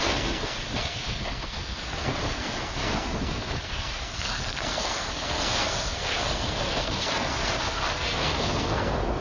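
Wind rushing over the microphone of a camera carried by a snowboarder riding downhill, with the steady hiss and scrape of a snowboard sliding over packed, groomed snow.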